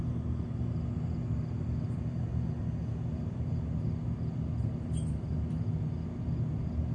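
Steady low hum of room noise with a faint, evenly pulsing high tone above it, and one short click about four and a half seconds in.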